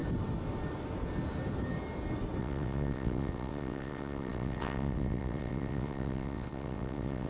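Steady drone of crane machinery running, with faint steady high whine tones and a couple of light clicks around the middle.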